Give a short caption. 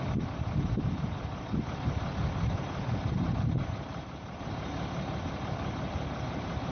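The dump truck's Cummins 8.3-litre six-cylinder turbo diesel runs at idle.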